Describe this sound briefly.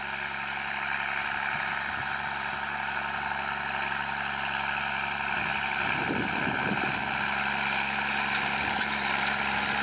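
New Holland 7840 tractor's diesel engine running steadily under load while pulling an 18-disc harrow through dry ground, growing louder as the tractor comes closer.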